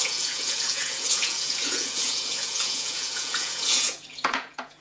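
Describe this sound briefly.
Scattered light clicks and knocks of kitchen items being handled.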